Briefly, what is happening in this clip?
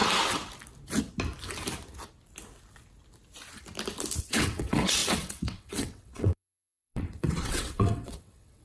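Hands squeezing, poking and pressing a lump of glossy slime, giving wet squishing sounds in bursts separated by short pauses.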